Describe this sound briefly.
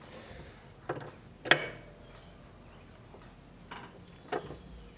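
Socket ratchet clicking in short, irregular bursts as the bolt holding a hitch adapter to an ATV's rear hitch is tightened down, the star washer starting to bite into the metal.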